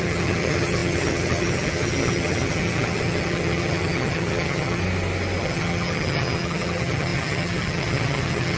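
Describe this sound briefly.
Handheld electric die grinder running steadily with a grinding point pressed against the tungsten carbide buttons of a borewell button bit, sharpening them: a continuous motor drone and grinding noise.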